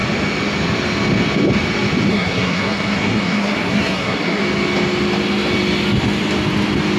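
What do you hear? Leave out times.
A marble tile cutting saw running, a steady motor hum and whine with constant machine noise.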